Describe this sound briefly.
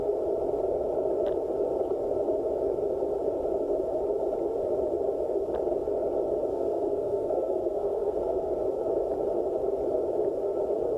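Steady, muffled rush of wind and road noise picked up by a handlebar-mounted action camera on a road bike rolling along at a steady pace, with a few faint clicks now and then.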